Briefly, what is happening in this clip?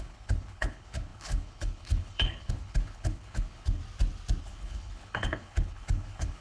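Stone pestle pounding walnuts in a heavy stone mortar, crushing them to a powder.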